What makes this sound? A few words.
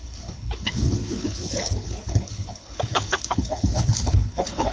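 rooster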